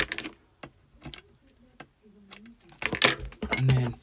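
Light clicks and taps of thin acetate strips lined with red liner tape being handled and pressed down onto a craft cutting mat, with a louder cluster of clicks and rubbing about three seconds in.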